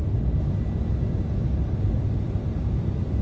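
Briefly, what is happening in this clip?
Steady cabin noise inside an Embraer E170 airliner on approach: a constant low rumble of its wing-mounted GE CF34 turbofans and the airflow, with a faint steady high whine above it.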